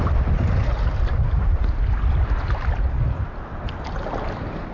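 Seawater sloshing and churning around a camera held at the surface while wading, a heavy low rumble with small splashy clicks that eases after about three seconds.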